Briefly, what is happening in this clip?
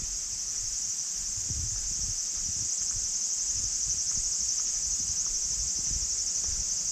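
A steady, high-pitched chorus of insects buzzing without a break in summer woodland.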